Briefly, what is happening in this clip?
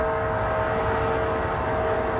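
Approaching train's multi-chime locomotive air horn sounding the grade-crossing signal: the tail of a long blast.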